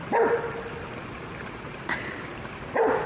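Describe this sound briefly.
A Bernese Mountain Dog barking.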